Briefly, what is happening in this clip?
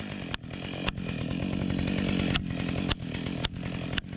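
Chainsaw running hard, cutting wood.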